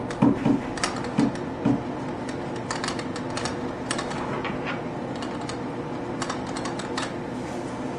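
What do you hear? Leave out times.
Pen writing on paper against a wooden desk: quiet, irregular small scratches and clicks.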